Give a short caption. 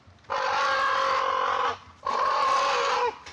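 Crowned cranes calling loudly.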